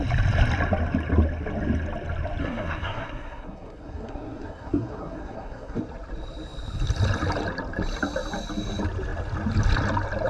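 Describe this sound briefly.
Scuba diver breathing through a regulator underwater, heard through a camera housing.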